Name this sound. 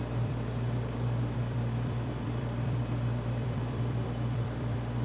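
motor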